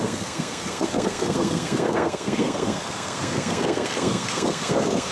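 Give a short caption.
Wind and road noise from riding a bicycle in a group along a city street.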